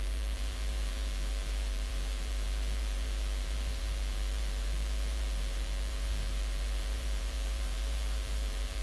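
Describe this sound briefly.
Steady low electrical mains hum picked up by the recording setup.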